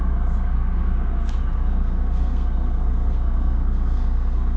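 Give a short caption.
Steady running of a Solaris Urbino 15 III city bus's DAF PR228U1 9.2-litre diesel engine, heard from inside the passenger cabin as a low hum with steady tones above it and a few short clicks and knocks.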